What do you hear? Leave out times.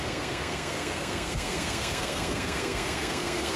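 Ocean surf washing steadily onto a sandy beach.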